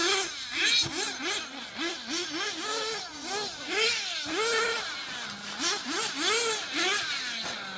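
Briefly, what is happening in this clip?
Radio-controlled off-road buggy's small engine revving up and down as it is driven around a dirt track.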